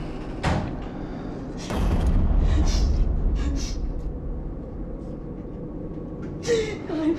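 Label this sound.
door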